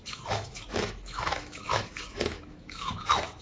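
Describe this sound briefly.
Close-up crunching of clear hard ice: teeth biting off pieces of a thin ice sheet in a rapid run of sharp cracks and crunches.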